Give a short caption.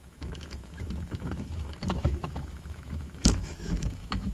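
Footsteps on dry grass with light clicks and knocks from a hang glider's frame as the glider is carried.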